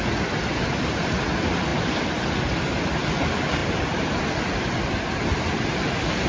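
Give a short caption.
Steady rushing of wind on the microphone mixed with surf, an even roar heaviest at the low end with no distinct events.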